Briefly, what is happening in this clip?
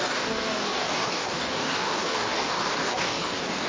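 Shallow rocky stream rushing over and between stones, a steady, even rush of water close by.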